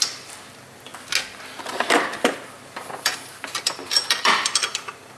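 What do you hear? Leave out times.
Ratchet wrench clicking in short runs, with metal clinks of tool on bolt, as the turbocharger's mounting bolts are tightened.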